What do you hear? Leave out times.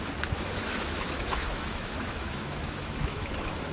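Sea water washing against a rocky shore, a steady surf hiss.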